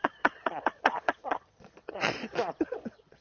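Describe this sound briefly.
A man laughing heartily in quick repeated bursts.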